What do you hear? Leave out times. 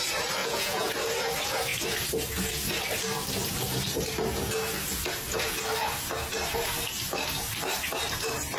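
Popcorn kernels and ginger slices sizzling in hot oil in a wok, stirred and scraped around the pan with a metal spatula.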